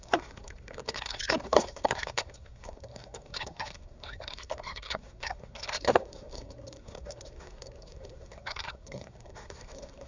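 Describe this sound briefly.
Clicks, knocks and short metallic rattles as a scroll saw blade is fitted and clamped by hand, and a wooden board is shifted on the saw table. The saw's motor is not running.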